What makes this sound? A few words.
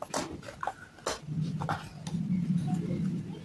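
spoon and bowl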